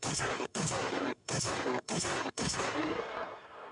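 Five shots from a Barrett M82A1 .50 BMG semi-automatic rifle in quick succession, about half a second apart, each cut off abruptly by the next. The last shot rings out and fades away near the end.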